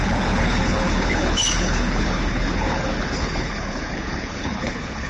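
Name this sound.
diesel locomotive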